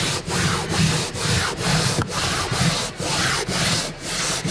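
A hand rubbing and pressing down a sheet of EVA foam traction turf on a jet ski deck, in repeated rubbing strokes about two a second, smoothing the self-adhesive sheet flat.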